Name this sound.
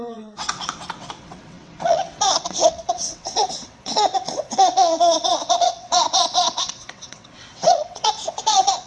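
baby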